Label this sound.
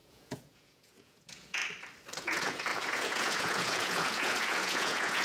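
applause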